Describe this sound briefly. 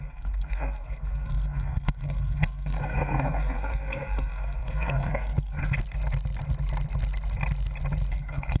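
Wind buffeting and ride rumble on a mountain-bike camera's microphone as the bike rolls down a dirt trail, with small rattles from the rough ground.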